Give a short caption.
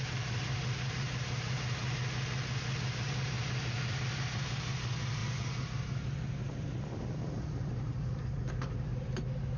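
2000 Chevy K2500 service truck's engine idling steadily.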